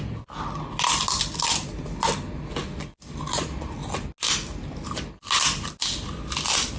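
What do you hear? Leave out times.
Close-up crunching and chewing of fried papad.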